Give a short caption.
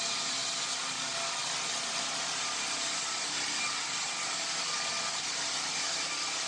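Lägler Hummel drum sander running and sanding a rift red oak hardwood floor: a steady motor whine over the rasping hiss of the abrasive drum on the wood.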